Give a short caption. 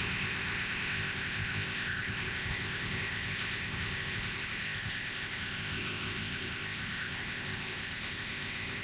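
6FT-PB8A bean peeling and splitting machine running steadily at a constant level, a loud even mechanical noise with a steady hum, while it splits and hulls peas.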